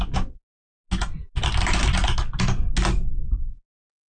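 Typing on a computer keyboard: a short run of keystrokes, a brief pause about a second in, then a longer quick run that stops shortly before the end, as a terminal command is typed in and entered.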